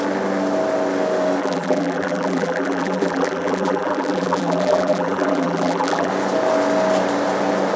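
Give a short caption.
Lawn mower engine running steadily at an even speed while mowing grass.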